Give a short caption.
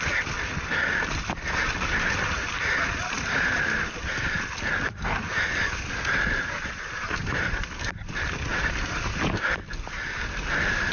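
A vehicle running on the move, with wind rumbling on the microphone; the sound dips for an instant a few times.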